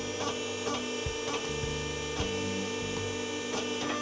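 Scotchman hydraulic ironworker running with a steady hum while its brake bends a sheet of 3/16-inch aluminum diamond plate, with scattered light clicks and knocks. The low part of the hum changes about two seconds in.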